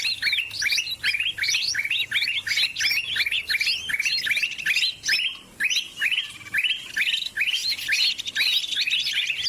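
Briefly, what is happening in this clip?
Green leafbird (cucak hijau) calls, a recorded trapping-lure call: a fast, unbroken run of short, sharp chirps that goes on without a pause.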